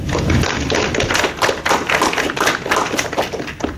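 A small audience applauding, the separate hand claps distinct, dying away near the end.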